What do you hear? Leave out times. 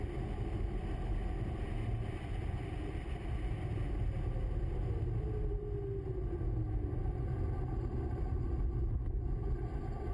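Vehicle engine running hard at track speed under heavy wind and road rumble.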